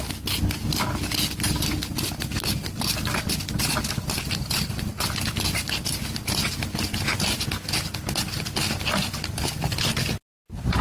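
Irregular scuffing and clicking of people walking on a dirt track carrying plastic buckets and a hoe, over a low rumble, with one sharper click about two and a half seconds in; the sound cuts out briefly near the end.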